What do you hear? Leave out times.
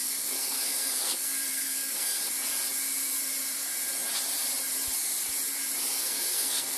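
A 1600-watt hot-air plastic welding gun blowing steadily while polypropylene sheet is tacked and welded: a rush of hot air with a low fan hum.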